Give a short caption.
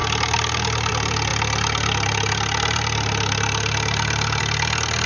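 Clark CA-1 airborne bulldozer's four-cylinder water-cooled Waukesha FC engine running steadily while the little tracked dozer is driven.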